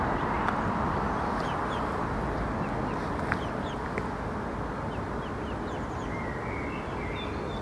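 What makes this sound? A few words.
duck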